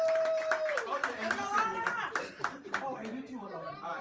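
A small audience clapping their hands along, with voices calling out over the claps; one voice holds a single long note for about the first second. The clapping grows fainter in the second half.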